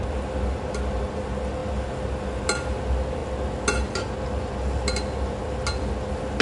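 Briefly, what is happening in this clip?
Sweet potato balls frying gently in a pan of oil on low heat over a steady hum.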